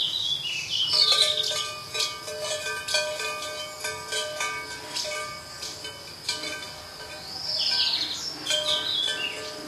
Cowbell, crickets, and birds calling. Matched Stereo Pair (Clippy XLR, by FEL Communications Ltd) into Sound Devices Mixpre-3. Recorded at Mudá (Palencia province, north Spain).